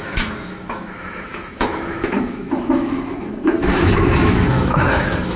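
Metal clicks and clanks from a tractor-mounted wood chipper's discharge chute being handled and swung around by hand, with a louder rattling scrape about three and a half seconds in and a short rising squeak just after.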